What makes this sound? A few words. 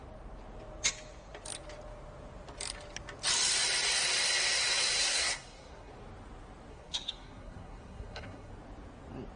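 cordless ratchet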